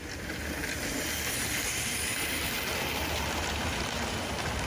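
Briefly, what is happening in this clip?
Motorized LEGO train models rolling along plastic LEGO track, a steady clatter of wheels with motor hum.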